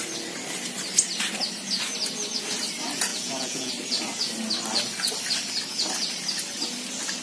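Sunbird chirping in a fast, steady run of short high notes, each dropping in pitch, several a second.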